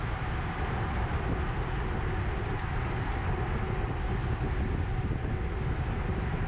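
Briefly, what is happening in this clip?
Steady wind rush on the microphone with tyre and road noise from a road bike riding in a racing pack at about 20 mph.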